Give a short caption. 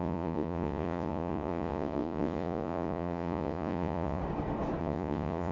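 Izuhakone Railway Sunzu Line electric commuter train, car 7301, running steadily along the line: an even rumble of wheels on rail with a few faint clicks.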